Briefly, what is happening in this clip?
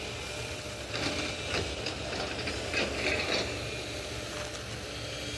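Hydraulic excavator's diesel engine running steadily at work, with scattered short knocks while it digs.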